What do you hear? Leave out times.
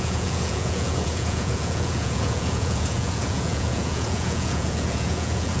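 Speedboat engine running steadily at cruising speed, a constant low drone, with the rushing hiss of water from the boat's wake.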